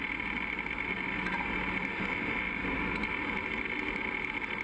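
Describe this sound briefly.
Engine of a tube-frame 4x4 off-road buggy running continuously, heard close up from a camera mounted on its roll cage.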